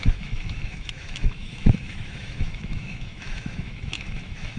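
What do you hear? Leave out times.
Mountain bike rolling fast over a rough dirt forest trail: a steady low tyre rumble with wind on the microphone, and frequent short knocks and rattles as the bike hits bumps.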